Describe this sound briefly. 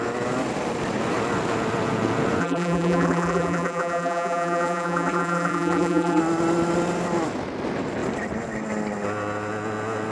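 Onboard sound of a racing kart engine under a lapping driver.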